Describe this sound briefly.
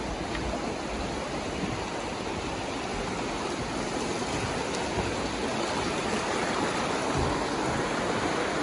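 Shallow, rocky creek running over stones and riffles.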